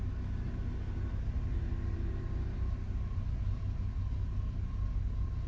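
Car engine idling, heard inside the cabin as a steady low rumble, with a faint steady high tone above it.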